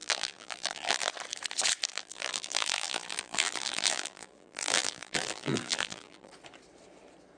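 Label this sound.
foil wrapper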